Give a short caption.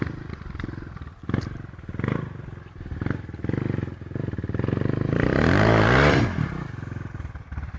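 Dirt bike engine revving.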